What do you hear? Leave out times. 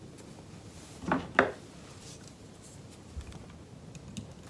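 Bonsai tie-down wire being handled with wire cutters/pliers while securing a freshly repotted tree in its pot.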